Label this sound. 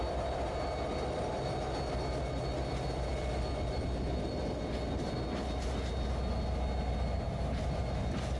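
train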